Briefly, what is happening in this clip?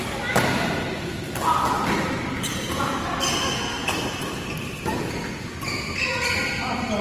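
Badminton rally in a large hall.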